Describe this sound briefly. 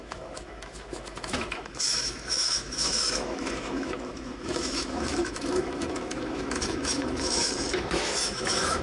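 Redcat Ascent RC rock crawler clambering over rocks and logs: its tyres and chassis scrape, scratch and click against the rock in a string of small knocks over a faint steady hum.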